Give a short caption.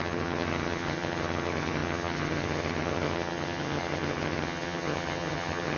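Circular sawmill running steadily with no log in the cut: the large headsaw blade spinning and the belt-driven feed works turning, a loud, even mechanical drone.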